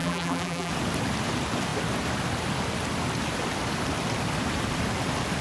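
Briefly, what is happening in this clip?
Water running in a Scottish Highland mountain river, a steady, unbroken flowing noise.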